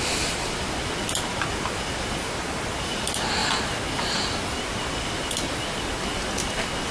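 A few faint computer mouse clicks, some in quick pairs, over near silence.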